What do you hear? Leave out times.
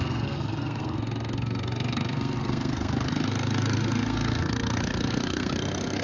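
Royal Enfield Bullet 350's single-cylinder engine running with the silencer removed, exhausting through a short open C-bend pipe.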